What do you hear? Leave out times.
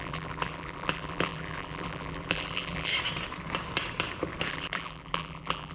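A metal spoon stirring simmering sauce in a stainless steel saucepan, with many light clinks and scrapes against the pan.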